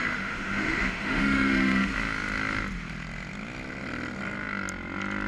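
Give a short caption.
Dirt bike engine, heard from the rider's own seat, revving up and down as the throttle is rolled on and off.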